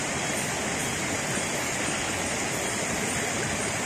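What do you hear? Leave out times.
Steady rush of a jungle stream running over rocks, with a constant high hiss above it.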